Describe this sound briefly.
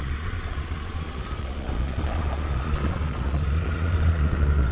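Motorcycle engine running while riding, a steady low drone that swells a little now and then.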